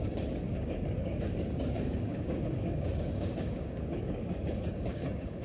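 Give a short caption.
A freight train's cars, mostly tank cars, rolling past close by with a steady rumble.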